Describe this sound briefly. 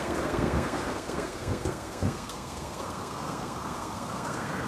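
Thunder over steady rain.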